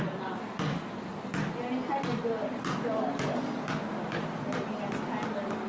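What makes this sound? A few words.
basketball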